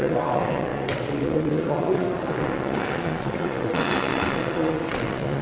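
Indistinct voices echoing in a large hall, with two sharp clicks, one about half a second in and one near the end, and a louder, short noisy burst about three and a half seconds in.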